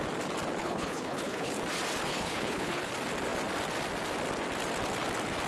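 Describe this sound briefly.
Steady rush of wind and road noise on a microphone riding on a moving motorcycle at highway speed, with motorcycle engines running beneath it.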